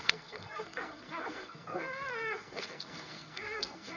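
Newborn Rhodesian Ridgeback puppies squeaking and whining while they nurse: a run of short, high, bending calls, with one longer whine about two seconds in. A single sharp click about a third of a second in.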